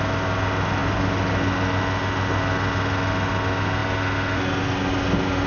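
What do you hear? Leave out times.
Steady mechanical hum of commercial kitchen equipment such as a ventilation fan, with a few light metal clicks as wire grill racks are handled.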